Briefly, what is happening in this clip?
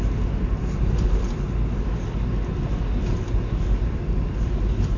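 A car driving, heard from inside the cabin: a steady low rumble of the engine and tyres on a wet road.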